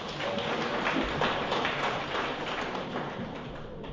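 Audience applauding, the clapping swelling through the middle and fading away near the end.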